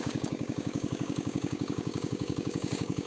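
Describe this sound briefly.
A small engine running steadily with a fast, even beat that does not change.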